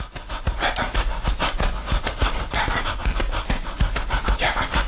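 Djembe played by hand: a quick, uneven run of strikes, about six a second, many with a deep bass thump under them. It fades in at the very start.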